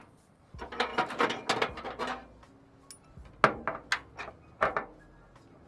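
Metal clatter and sharp clicks from a two-burner propane camp stove being set up: parts rattling as the regulator is taken out of the stove, then clicks as it is fitted into the stove's side.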